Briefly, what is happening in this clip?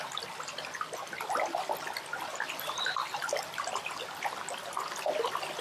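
Water trickling and gurgling along a small irrigation channel, with scattered little plinks.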